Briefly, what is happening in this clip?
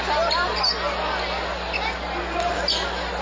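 Basketball game sound in a gym: a ball dribbled on the hardwood court and short sharp impacts and squeaks from play, under shouting voices and crowd noise throughout. A steady low hum runs underneath.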